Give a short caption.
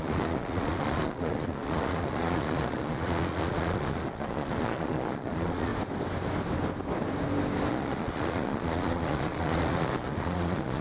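Wind buffeting the microphone over the rush of churning sea water, as a pilot boat runs at speed alongside a moving cruise ship's hull. A steady low engine hum runs under it.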